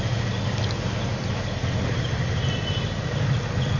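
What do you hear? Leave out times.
A motor running steadily with a low, fast throb.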